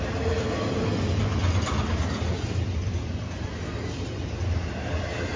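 Double-stack intermodal freight cars rolling past at speed: a steady low rumble of wheels on rail.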